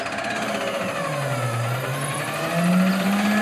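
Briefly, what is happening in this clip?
Front-loading garbage truck running at the curb: the engine drones steadily.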